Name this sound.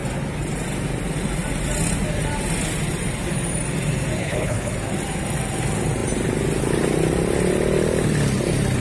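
truck engine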